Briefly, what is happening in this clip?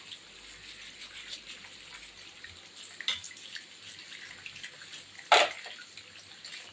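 Kitchen tap running onto tomatoes in a stainless steel sink while hands rub and turn them under the stream, water splashing.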